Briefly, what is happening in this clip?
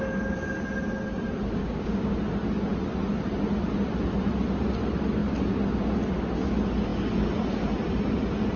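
Seoul Subway Line 1 electric commuter train running at the platform, a steady rumble of wheels and motors.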